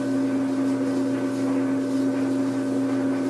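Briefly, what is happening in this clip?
Washing machine on its spin cycle: a steady hum at one constant pitch that runs without a break.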